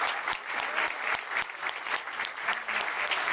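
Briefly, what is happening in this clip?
A small crowd applauding, with sharp, distinct claps from a pair of hands clapping close by.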